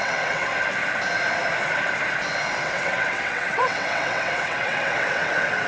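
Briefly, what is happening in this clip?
Steady din of a pachislot and pachinko hall: the sounds of many machines blending into one constant noise.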